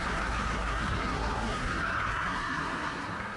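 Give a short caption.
Distant vehicle noise outdoors.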